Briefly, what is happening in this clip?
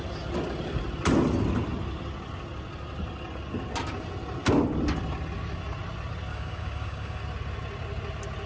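Ram 5500's 6.7 Cummins diesel idling steadily.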